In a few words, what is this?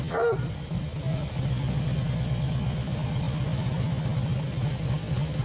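dog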